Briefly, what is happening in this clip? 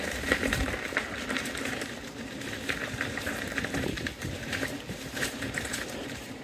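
KingSong KS-18XL electric unicycle rolling along a gravel and dirt trail: a continuous crunch and crackle of the tyre over grit, small stones and dry leaves, with a faint steady hum beneath it.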